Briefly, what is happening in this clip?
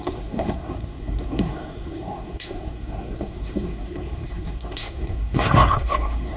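Small metal sewing-machine shuttle-race parts clicking and clinking against each other and the wooden table as they are handled and fitted back together.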